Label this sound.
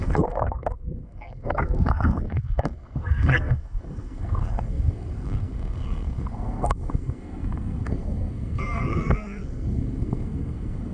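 water splashing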